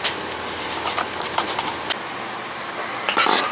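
Scattered faint clicks and taps from a computer mouse being used, with a short, slightly louder rustle about three and a half seconds in.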